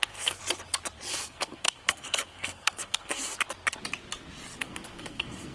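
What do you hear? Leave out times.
Close-up mouth sounds of someone eating roasted meat.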